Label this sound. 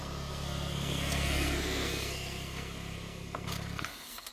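engine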